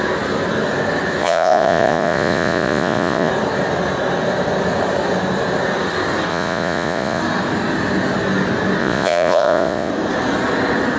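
A dog barks: one bark about one and a half seconds in, then two quick barks about eight seconds later, over a steady rushing noise.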